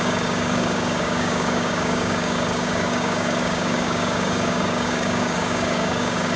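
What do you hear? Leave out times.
Film projector running with a steady, unchanging mechanical hum.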